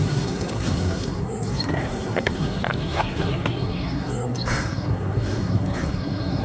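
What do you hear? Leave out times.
Forest ambience: small birds chirping now and then over a steady background hiss and low hum.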